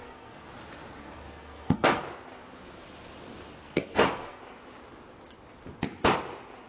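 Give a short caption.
Klasek 'No Sound' 25-shot firework cake, a low-noise cake, firing its shots one after another.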